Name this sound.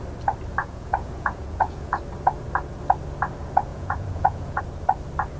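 turn signal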